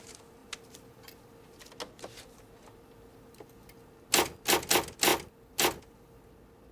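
Typewriter keys being struck: a few light scattered clicks, then five loud firm keystrokes in quick succession a little past halfway, over a faint steady hum.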